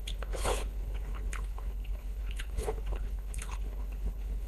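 A person chewing and smacking their lips while eating meat from a boiled fish head, with a few short wet mouth smacks spread through.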